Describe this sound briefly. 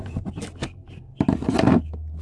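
Scissors cutting and hands scraping, knocking and tearing at a cardboard toy box, in irregular clicks and short scrapes.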